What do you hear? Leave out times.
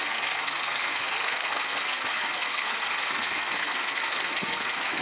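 Heavy machinery engine running steadily at a constant speed.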